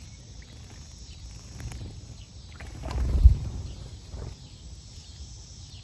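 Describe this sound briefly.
Outdoor ambience: a steady high insect drone, with a few scattered dull thumps and clicks.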